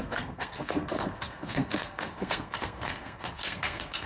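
A deck of Lenormand cards being shuffled by hand: a quick, irregular run of small card flicks and taps.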